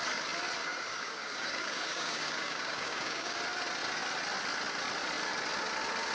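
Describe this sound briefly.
Go-kart engines running hard through a lap, heard from a helmet camera with a steady rush of noise over them; the engine note rises and falls faintly with the throttle, and short tyre squeals come through the corners.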